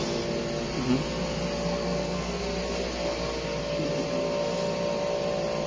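Room air conditioner running: a steady hum with a few held tones.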